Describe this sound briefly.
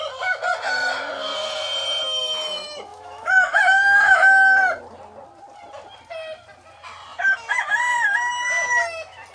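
Domestic roosters crowing several times.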